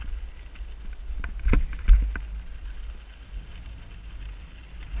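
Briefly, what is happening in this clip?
Mountain bike riding over a rocky dirt trail, heard from a helmet-mounted camera.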